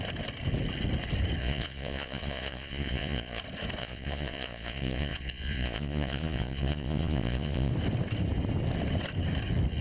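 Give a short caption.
Wind rushing over the action camera's microphone as a downhill mountain bike runs fast down a dirt trail, mixed with knobby-tyre rumble and knocks over the rough ground. The noise rises and falls with speed, dipping briefly a few times.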